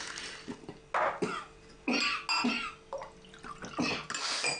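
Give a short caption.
A man coughing in a string of short, harsh fits, the cough of a man whose lungs are failing.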